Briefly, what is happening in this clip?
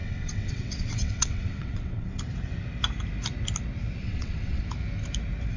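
Light, irregular clicks and taps of small knife parts as a carbon-fibre handle scale is fitted onto a folding knife.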